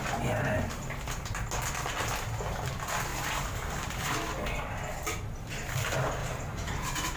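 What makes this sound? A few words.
plastic tub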